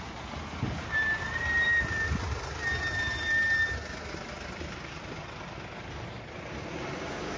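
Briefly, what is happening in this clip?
Vehicle rumble.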